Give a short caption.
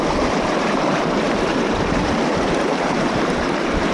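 Shallow, rocky mountain stream rushing steadily over cobble riffles.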